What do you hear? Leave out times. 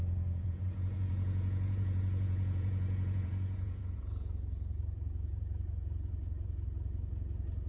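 Narrowboat's diesel engine running steadily under way, a deep hum.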